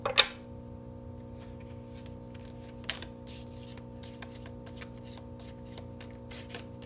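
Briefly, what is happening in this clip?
Tarot deck being shuffled by hand: quick rustles and taps of cards slipping against each other, with a few louder snaps scattered through. A faint steady hum runs underneath.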